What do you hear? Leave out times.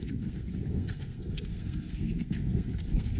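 Boots crunching steadily in snow while walking, with low rumbling wind noise on the microphone.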